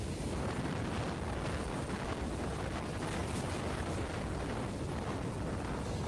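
Loud, steady rumble of a freight train's flat wagons passing close by, wheels running on the rails, with a heavy low-end buffeting.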